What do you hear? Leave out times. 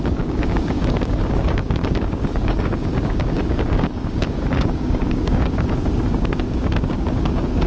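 Wind buffeting the microphone on a motorboat under way, with the steady drone of its engine and the rush of water beneath.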